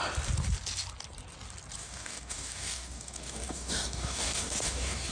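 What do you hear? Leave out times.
Rustling and crackling of dry pine needles and leaf litter as hands dig around and cut bolete mushrooms from the forest floor.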